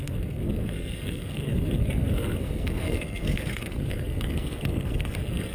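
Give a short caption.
Mountain bike riding down a dirt singletrack, heard on a bike- or body-mounted camera.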